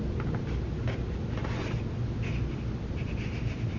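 Scissors cutting through a paper-covered card file folder, with a few faint snips and scrapes over a low room hum.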